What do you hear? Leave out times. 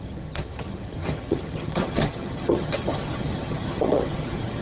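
Scattered light clicks and knocks as a vacuum cleaner's power cord is unwound, carried across the room and plugged in. The vacuum motor is not running.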